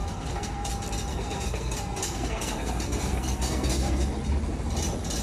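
Steady low rumble and hiss of outdoor urban background noise, with a faint steady hum that fades out about a second in.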